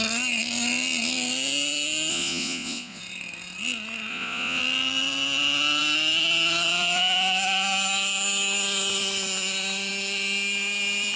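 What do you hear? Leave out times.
Nitro RC truck's small two-stroke glow engine running at high revs, its pitch rising and falling as the throttle is worked.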